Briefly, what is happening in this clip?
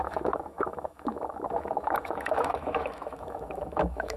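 Underwater water noise heard through an action camera's waterproof housing: irregular sloshing and gurgling surges with scattered sharp knocks and clicks.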